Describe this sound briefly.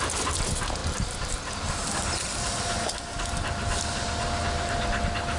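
A dog panting steadily through its open mouth, with rustling and clicking from a hand scratching its fur close to the microphone, over a low rumble.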